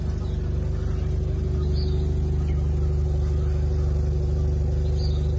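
Mazda RX-7 (FC) 13B twin-rotor rotary engine idling steadily with an even low exhaust rumble, no revving; it stops abruptly near the end.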